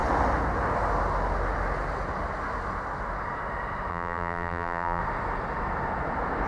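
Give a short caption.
Jet noise from a Boeing 737-800's CFM56-7B engines as it lands and rolls out.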